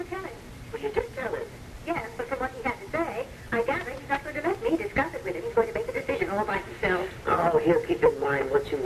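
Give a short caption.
Indistinct speech throughout, with no words clear enough to make out; the voices sit in a narrow middle range with little bass or treble.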